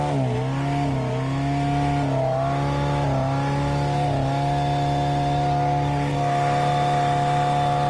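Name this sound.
boat engine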